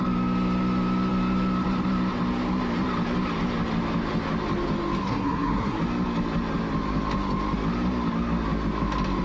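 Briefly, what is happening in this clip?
1989 Kawasaki B1's single-cylinder two-stroke engine running under the rider, recorded onboard. It holds a steady pitch for most of the time.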